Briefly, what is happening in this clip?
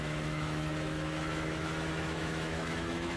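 Bored-up Yamaha Aerox scooter's single-cylinder four-stroke engine revving on a chassis dynamometer through its JVT V3 exhaust, the rear wheel driving the roller.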